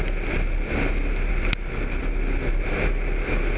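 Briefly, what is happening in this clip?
Street stock dirt-track race car's engine running hard at racing speed, heard from inside the car: loud and steady, with no let-up.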